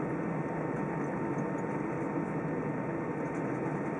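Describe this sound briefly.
Steady cabin noise inside an Airbus A320 as it taxis, the engines at idle and the air conditioning blending into an even rush, with a faint steady tone running through it.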